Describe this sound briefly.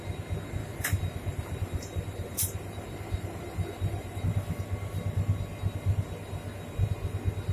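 Steady low rumble of a WDG4D diesel locomotive running, heard from inside the locomotive.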